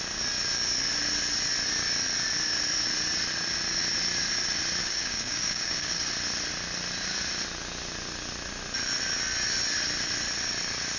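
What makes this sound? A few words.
power saw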